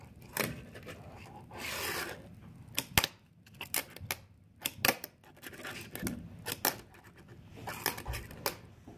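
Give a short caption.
Tech Deck fingerboard clacking and scraping on a hard counter: many sharp, irregular clicks and knocks, with scraping and rolling noise between them and a few duller thuds.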